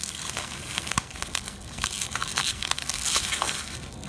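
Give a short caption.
Plastic bubble wrap crinkling and crackling as it is pulled open and peeled away by hand, with many sharp crackles scattered throughout.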